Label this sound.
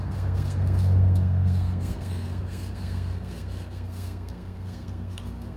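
marker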